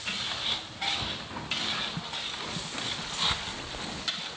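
Blended chili spice paste sizzling in a stainless-steel wok while a metal spatula scrapes and stirs it in repeated strokes.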